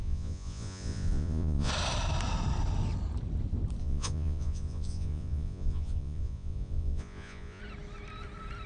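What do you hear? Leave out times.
Wind rumbling on an open boat's microphone with water against the hull.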